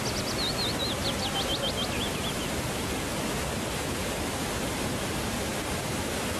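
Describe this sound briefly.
Rushing water from a monsoon-swollen tiered waterfall pouring over rock: a steady roar whose level and tone shift a few times.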